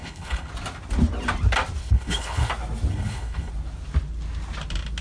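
Footsteps thudding up carpeted wooden stairs, a run of irregular thumps loudest about one and a half seconds in. Then a few faint knocks as a wooden interior door is pushed nearly shut.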